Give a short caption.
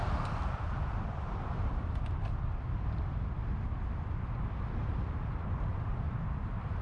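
Wind rushing over a GoPro action camera on a moving road bike.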